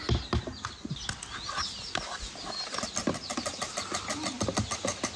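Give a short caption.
Whisk and metal spoons clinking and scraping against an aluminium pot and a plastic bowl as whipped egg whites are scraped into the pot.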